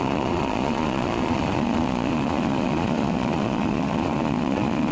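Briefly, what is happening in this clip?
Freight wagons rolling past close by: a steady, loud rush of steel wheels on rail.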